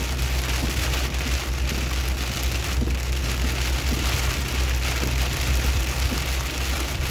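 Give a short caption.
Steady rain-like hiss over the low, even rumble of a car driving.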